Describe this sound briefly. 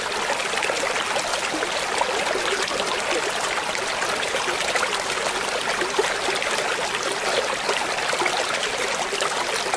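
Steady rushing of running water, like a stream, thin with almost no low end and unchanging throughout.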